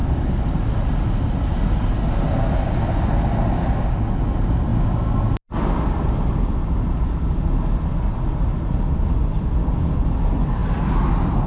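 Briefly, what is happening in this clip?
Steady road and wind noise inside a car cabin at motorway speed, mostly a low tyre rumble, with a few brief swells.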